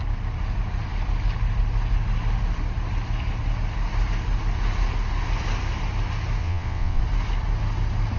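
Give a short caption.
Wind rumbling on the microphone over choppy sea water lapping and splashing against concrete breakwater tetrapods, a steady wash of noise.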